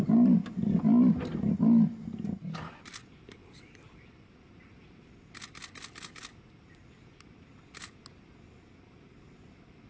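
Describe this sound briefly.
Female leopard giving her sawing call.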